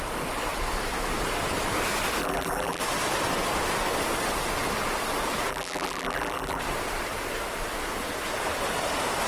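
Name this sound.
ocean waves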